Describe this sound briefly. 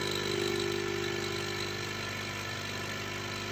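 Vertical mini-mill running at a fairly high spindle speed.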